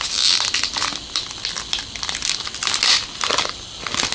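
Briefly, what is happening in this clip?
Plastic candy-bar wrapper crinkling and tearing as it is opened by hand.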